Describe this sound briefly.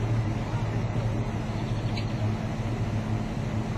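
Steady low hum of an idling engine running without change.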